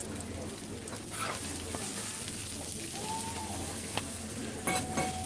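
Okonomiyaki sizzling steadily on a hot flat iron griddle, with a metal spatula scraping and clicking against the griddle a few times as a pancake is slid under and lifted.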